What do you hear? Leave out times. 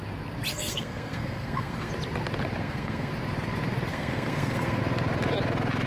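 A motor vehicle passing.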